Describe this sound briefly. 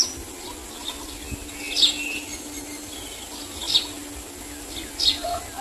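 Small birds calling.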